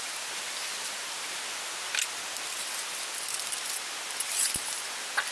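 A cleaning rod worked through a rifle's suppressor tube: a few scattered light clicks and scrapes over a faint steady hiss.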